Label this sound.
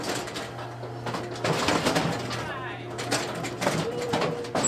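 voices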